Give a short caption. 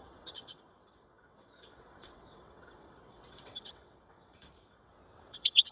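European goldfinch calling.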